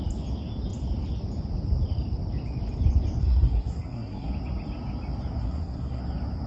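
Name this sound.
insects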